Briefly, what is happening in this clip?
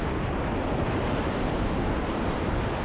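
Rushing brown whitewater of a river running high after heavy rain, heard close from the bow of a packraft, with wind buffeting the microphone.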